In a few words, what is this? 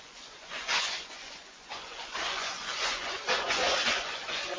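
voice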